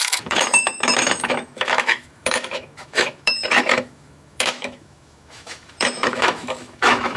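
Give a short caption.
Vintage S-K chrome steel sockets and extension bars clinking and rattling against each other and the steel tool box as a hand sorts through them, with bright metallic ringing.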